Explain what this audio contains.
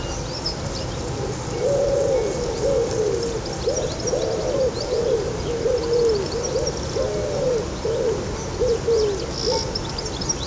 Soundscapes > Nature
la vilaine summer meadow pm2
Large Meadow in a sunny summer afternoon in a swarmy field, near the river "La vilaine". Insects as flies and orthoptera, birds are (according to Merlin): wood pigeon, turkish turtle, goldfinch, zitting cisticola, ...), a small shepp's bell, and other discreet presences (bike, faraway voices, buzzard,...). Rich and lively ambiance.